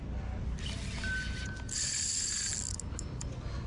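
Spinning reel ratcheting as line is worked against a hooked bluefish, with a brief sharper, hissier burst about halfway through. A steady low rumble runs underneath.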